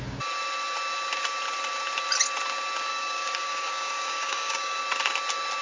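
Light plastic clicks and taps as an ATV's plastic body panels and push pins are worked loose by hand. A steady high hum runs under them.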